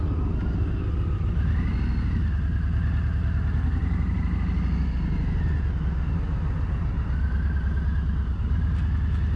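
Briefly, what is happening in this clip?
Motorcycle engine running under way, its note dropping and climbing again several times as the rider eases off and opens the throttle.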